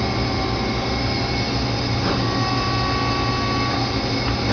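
Haas HL-2 CNC lathe's hydraulic three-jaw chuck being opened and closed: a sharp clack about two seconds in and two quick clicks near the end, over the steady hum and whine of the running machine.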